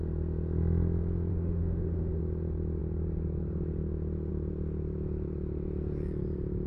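Yamaha Vixion's single-cylinder four-stroke engine running steadily while riding, heard from the rider's seat together with road and wind noise. It swells briefly about half a second in.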